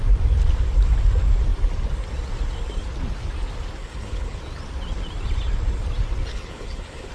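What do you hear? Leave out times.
Birds calling around a river pool.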